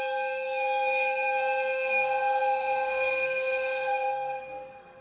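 EF55 electric locomotive's whistle sounding one long, steady two-tone blast that fades away about four and a half seconds in.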